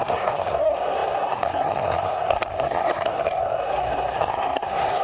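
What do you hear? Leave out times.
A radio-controlled car's motor whining as heard from a camera riding on the car.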